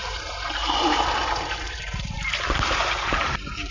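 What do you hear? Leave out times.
Water poured in a stream from a bag, splashing onto a pile of freshly caught fish.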